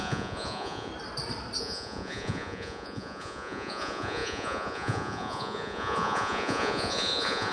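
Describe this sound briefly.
Crowd voices and shouts in a large school gymnasium during a basketball game, with a basketball bouncing repeatedly on the hardwood court.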